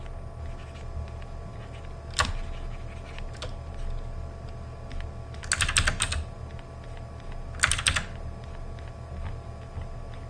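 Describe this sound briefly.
Computer keyboard keys and mouse buttons clicking.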